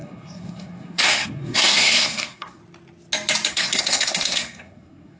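Hand-tool work on a machine: a knock and a short rasp, then a ratchet wrench clicking rapidly for about a second and a half, and one more click near the end.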